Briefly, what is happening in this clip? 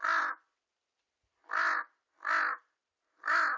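Large-billed crow calling.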